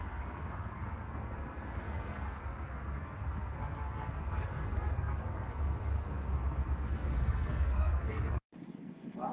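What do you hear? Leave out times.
Road traffic passing on a wide city street, with a steady low rumble.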